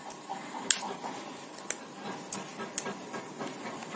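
Small sharp clicks and light rustling as an oscilloscope probe's hook tip and clip leads are handled and clipped on. The sharpest click comes about a second in, with a few fainter ones after.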